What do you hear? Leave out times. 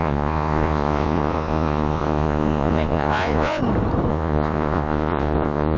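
Wind buffeting the microphone of a bicycle-mounted camera on a fast ride, mixed with the steady noise of cars and motorcycles on the road alongside.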